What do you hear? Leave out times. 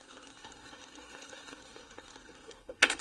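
A few short scratches.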